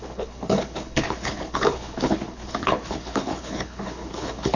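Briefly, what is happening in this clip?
Unboxing handling noise from a cardboard box and its foam insert.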